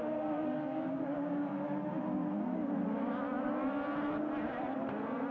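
Several 1600 cc autocross buggies racing on a dirt track, their engines held at high revs together. The engine notes overlap and waver slightly in pitch.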